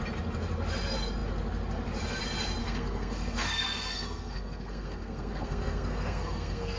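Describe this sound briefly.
Passenger train coach rolling slowly out of a station, heard from an open window: a steady rumble of the wheels on the rails.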